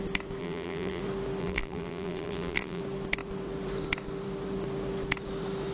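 Computer mouse clicking about seven times, short sharp clicks spaced irregularly, over a steady electrical hum and hiss.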